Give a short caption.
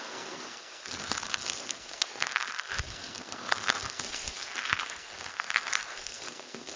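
Hands scooping, squeezing and sifting a heap of dry, brittle crumbs, giving a continuous crisp crunching and crinkling that swells with each handful.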